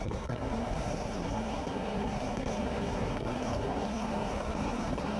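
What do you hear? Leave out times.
A Suzuki DL650 V-Strom's V-twin engine running under way, with wind and road rush on the microphone.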